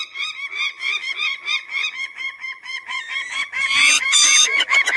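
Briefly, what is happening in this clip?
Peregrine (shaheen) falcon calling.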